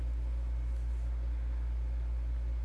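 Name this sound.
hum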